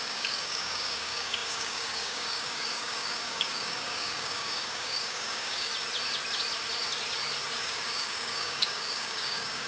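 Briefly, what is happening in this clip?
A steady, high chorus of crickets chirping in an even pulse.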